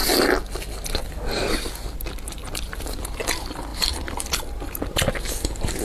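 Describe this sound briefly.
Close-up eating sounds: biting into and chewing a large pan-fried dumpling, with many sharp wet mouth clicks and crunches.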